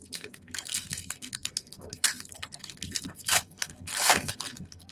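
Foil wrapper of a football card pack being torn open and crinkled by hand: a dense run of crackles and rustles, loudest a little over two seconds in and again just past four seconds.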